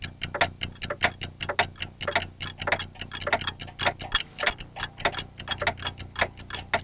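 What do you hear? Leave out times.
Clock ticking in a fast, even rhythm of sharp ticks.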